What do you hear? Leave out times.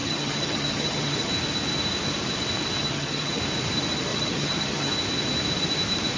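Steady rushing noise with a faint, thin high whine held throughout.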